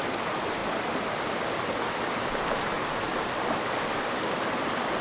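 Small, fast mountain creek rushing over rocks, riffles and small cascades: a steady, even rush of water.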